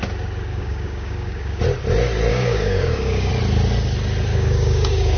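Motorcycle engine running, with a short rev about two seconds in, then a steady run that grows slowly louder.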